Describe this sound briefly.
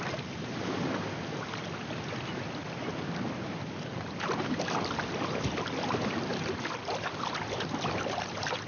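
Water splashing in several loud bursts over a steady wash of lagoon water and wind. These are young Laysan albatrosses skidding onto the water and running across it to take off.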